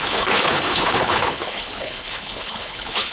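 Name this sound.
water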